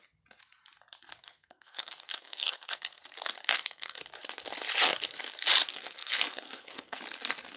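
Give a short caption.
Foil wrapper of a football trading-card pack being crinkled and torn open, after a few light clicks as cards are handled.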